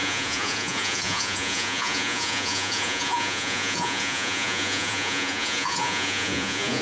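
Washed red lentils being tipped and scraped from a steel bowl into a stainless steel pan, with a few light metallic clinks of bowl against pan over a faint steady hiss.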